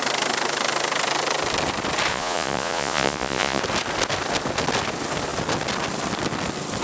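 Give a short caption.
Medical helicopter approaching and coming down close by: steady rotor beat under a turbine whine whose pitch slides downward.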